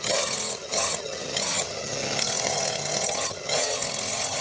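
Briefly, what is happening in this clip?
Petrol brush cutter fitted with a metal blade, running and cutting grass. The engine pitch wavers up and down.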